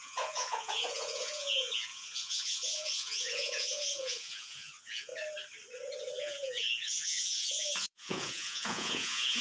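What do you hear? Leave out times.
Many small caged birds chirping busily.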